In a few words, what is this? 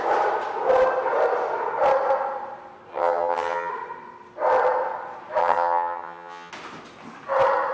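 dog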